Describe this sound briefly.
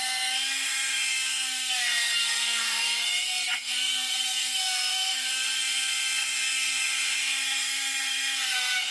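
Makita router running upside down in a router table with a straight bit, cutting through a plywood board as it is pushed across: a steady motor whine with a hiss of cutting.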